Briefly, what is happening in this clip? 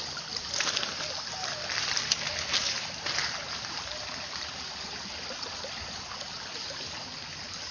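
A small, shallow stream babbling and trickling over pebbles and stones.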